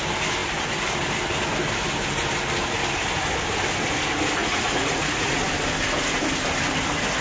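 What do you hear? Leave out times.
Thin waterfall pouring down a rock wall and splashing into a pool: a steady, even rush of falling water.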